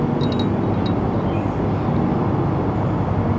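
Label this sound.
traffic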